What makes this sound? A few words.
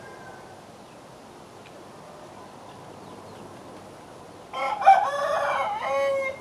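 rooster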